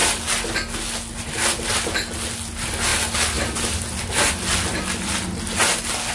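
Plastic wrap and plastic gloves crinkling and rustling in irregular bursts as a ball of dough is wrapped, over a steady low hum.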